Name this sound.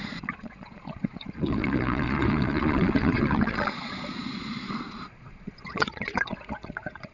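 underwater water noise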